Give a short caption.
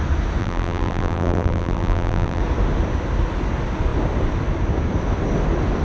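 Steady wind rumble on the camera microphone at riding speed, over the noise of road traffic on a wide street.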